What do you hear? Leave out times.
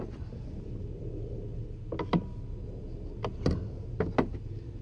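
Scattered plastic clicks and knocks from a Ridgid NaviTrack II line locator being handled with gloved hands.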